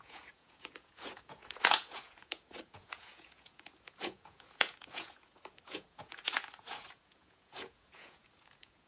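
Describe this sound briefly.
Hands pressing and kneading a thick slime, with eyeshadow and glitter mixed in, against a countertop.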